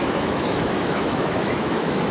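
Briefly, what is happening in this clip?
Shallow river current rushing steadily over and around rocks.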